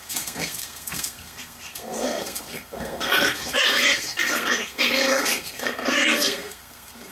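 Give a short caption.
Eight-week-old Chihuahua puppies play-fighting, giving short bursts of growls and yips.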